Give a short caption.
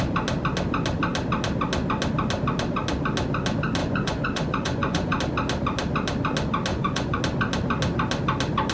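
Hunter Coastal Breeze 44-inch ceiling fan running at speed.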